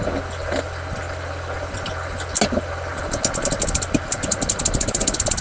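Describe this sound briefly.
Small sharp clicks and handling noises from work on a clock radio.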